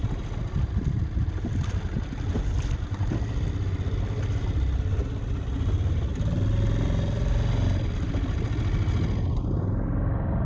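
Inflatable dinghy's outboard motor running steadily under way, with water rushing along the hull.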